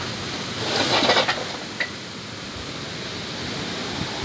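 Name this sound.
wind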